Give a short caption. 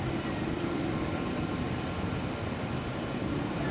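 Boeing 777-300 twin-jet airliner on its takeoff roll, engines at takeoff thrust.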